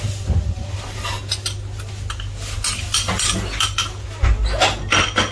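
Kitchenware clinking: a small glass dish and utensils knocked and set down beside a pan, a quick run of sharp clinks in the second half over a low steady hum.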